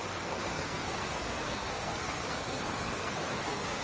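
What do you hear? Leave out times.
A tall waterfall, many strands of water falling down a cliff face, making a steady rushing noise.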